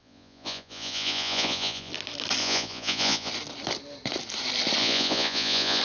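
Kraft padded bubble mailer crinkling and rustling as it is handled, starting about half a second in and growing louder.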